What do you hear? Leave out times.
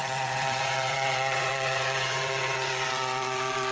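Gasoline-engined 800-size Century radio-control helicopter in flight, its engine holding a steady pitch. The sound slowly swells and fades as it moves.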